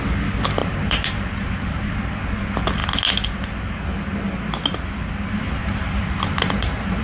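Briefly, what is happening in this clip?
Bosc monitor lizard biting a giant African land snail, its jaws cracking the shell in a series of sharp crunches and clicks.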